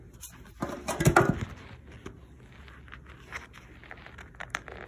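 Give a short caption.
Handling noise from a toy playset and its cardboard box moved about close to the microphone.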